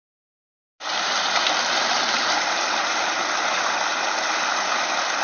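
Muddy runoff stream rushing steadily over mud and debris, starting abruptly about half a second in.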